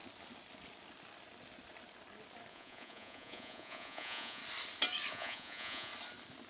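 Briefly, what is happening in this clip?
Small-fish bhuna sizzling in a wide metal pan, with a spatula stirring and scraping against the pan.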